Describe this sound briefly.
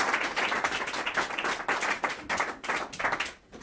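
Audience applauding with many separate hand claps.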